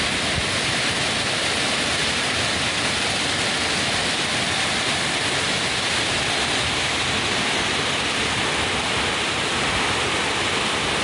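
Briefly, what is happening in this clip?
Bambarakanda Falls, a 263 m waterfall, pouring down bare rock: a steady, unbroken rush of falling water.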